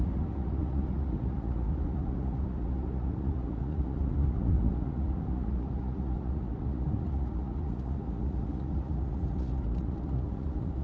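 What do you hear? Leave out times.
Steady low rumble of a car being driven, engine and tyres on a wet road, heard from inside the cabin.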